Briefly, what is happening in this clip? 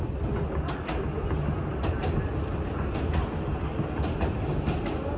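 Ride noise of an R160B New York City subway car running between stations: a steady rumble with wheels clicking and clacking over rail joints.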